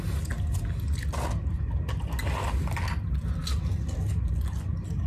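Someone eating fast food: chewing and crunching, mixed with the crinkle of a paper wrapper and a paper fry carton being handled. The sounds are soft, scattered clicks and rustles.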